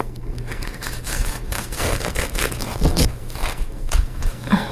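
Rustling and crinkling of a pile of ribbons, lace trims and rickrack, some in plastic packaging, as hands sort through it, with a sharp snap about three seconds in and a lighter click a second later.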